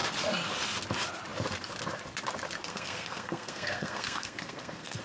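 Nettle greens cooking in a blackened iron wok over an open wood fire: a faint hiss with irregular light clicks and knocks from the crackling fire and the ladle in the pan.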